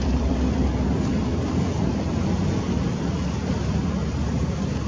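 Steady outdoor rushing noise with a low rumble that fades out about one and a half seconds in.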